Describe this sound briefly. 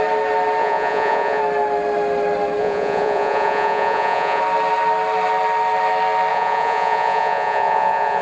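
Steam locomotive's chime whistle blowing long, held blasts, several notes sounding together and wavering slightly in pitch.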